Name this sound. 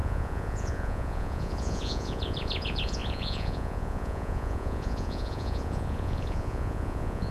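songbird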